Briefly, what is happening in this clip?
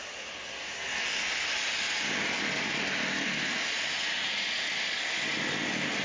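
Gas hissing steadily through a hose into a large balloon, a weather balloon by its look, as it inflates.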